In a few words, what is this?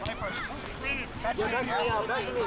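ball kick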